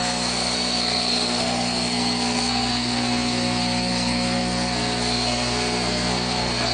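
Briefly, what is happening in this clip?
Broom-handle rounding machine running, its rotary cutter heads shaving square wooden stock into round sticks: a steady motor hum with a high whine over a constant rush of cutting.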